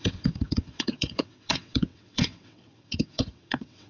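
Computer keyboard typing: a quick run of keystrokes, a short pause about two and a half seconds in, then a few more keystrokes.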